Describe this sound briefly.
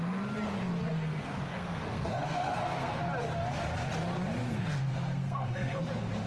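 Banger-racing cars' engines running hard as they race, rising and falling in pitch as they rev, with tyres squealing and skidding.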